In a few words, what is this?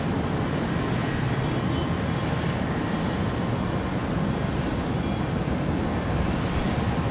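jet engine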